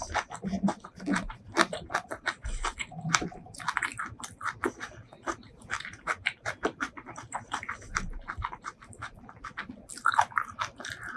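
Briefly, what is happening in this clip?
Close-miked chewing of a mouthful of food.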